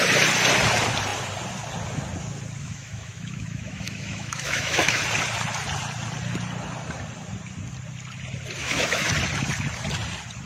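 Steady low droning hum under swelling whooshes of noise that rise and fall about every four to five seconds, much like surf, from the video's added background soundtrack.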